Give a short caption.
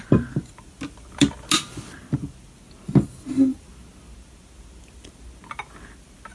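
Hot water poured from a thermos flask into a porcelain gaiwan of tea leaves.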